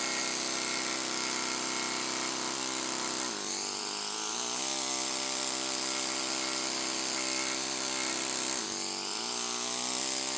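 Pneumatic carving hammer driving a steel chisel into limestone: a steady, high-pitched buzz of rapid blows with air hiss, its pitch sagging briefly twice as the chisel bites. It stops shortly before the end.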